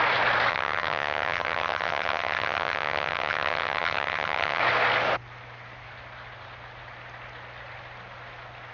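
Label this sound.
applause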